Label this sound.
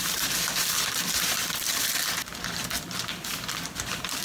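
baking paper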